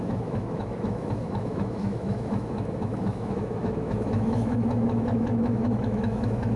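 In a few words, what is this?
boat engine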